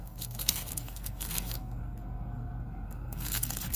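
Crinkling of a cellophane wrapper being handled: a run of sharp crackles, a quieter stretch in the middle, then more crackling near the end.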